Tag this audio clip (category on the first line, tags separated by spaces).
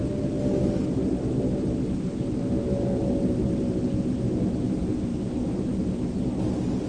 Soundscapes > Nature
weather-data alice-holt-forest natural-soundscape nature field-recording artistic-intervention sound-installation Dendrophone raspberry-pi soundscape data-to-sound